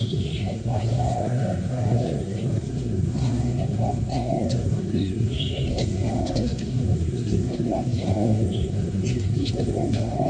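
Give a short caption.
Spotted dove cooing.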